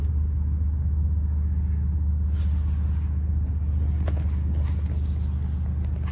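Steady low hum with a few faint clicks and taps over it.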